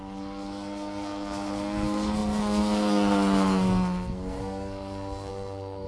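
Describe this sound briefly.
Engine and propeller of a 35%-scale Sbach radio-controlled aerobatic plane making a pass.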